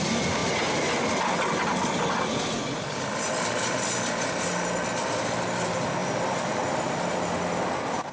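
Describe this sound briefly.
Carris historic electric tram running along street rails.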